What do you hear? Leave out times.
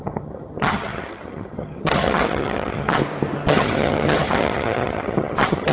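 Fireworks going off.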